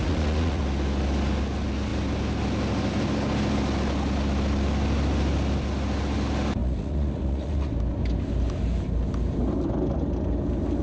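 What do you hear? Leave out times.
Tour boat's engine running, heard from on board.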